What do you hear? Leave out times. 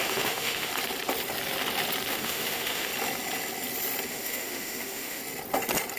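Steady rattle and road noise of a bicycle riding along, as heard from a camera mounted on the bike, with a few sharp knocks from bumps.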